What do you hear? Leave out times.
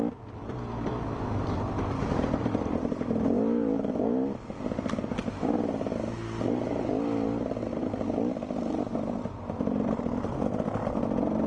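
Enduro motorcycle engine revving hard and easing off again and again as the bike is ridden through mud and ruts, with the throttle briefly shut a few times.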